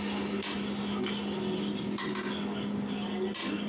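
Wooden chess pieces clacking down on the board and the chess clock being tapped during a game: a handful of short, sharp clacks, two in quick succession a little past two seconds in, over a steady low hum.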